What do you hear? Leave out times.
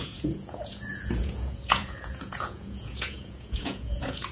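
Close-up eating sounds: a person chewing mouthfuls of rice and dal with wet mouth smacks, and a hand squishing and scooping the rice and dal. It comes as many short, irregular clicks and smacks.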